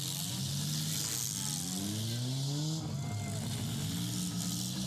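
Several demolition derby car engines revving, their pitch climbing and falling as the cars push and back up against each other.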